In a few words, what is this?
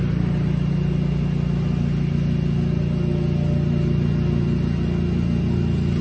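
engine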